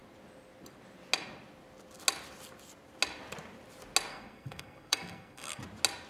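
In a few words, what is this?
metronome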